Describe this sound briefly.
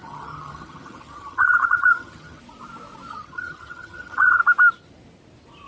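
Zebra dove (perkutut) cooing.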